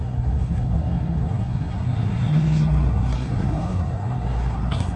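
A low engine drone, steady, swelling a little about halfway through and then easing off.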